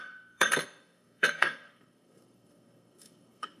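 Glass bowl being put down on the counter: three sharp clinks, each with a short ring, in the first two seconds, then two faint ticks near the end.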